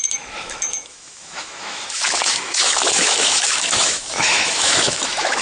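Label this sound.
wading water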